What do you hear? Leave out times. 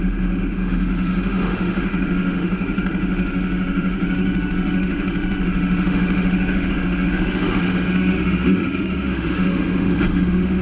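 A turbocharged 2332 cc VW Beetle engine, an air-cooled flat-four, running steadily at idle, heard close up from a camera mounted on the car.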